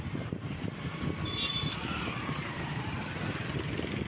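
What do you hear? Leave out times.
Traffic noise from motorbikes and cars heard while moving along the road, with wind buffeting the microphone as a fluttering low rumble.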